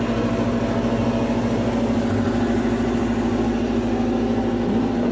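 Bathroom exhaust fan running, really loud, with a steady hum.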